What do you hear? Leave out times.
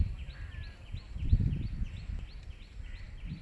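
Wind buffeting the microphone in uneven low rumbles, loudest in a few gusts.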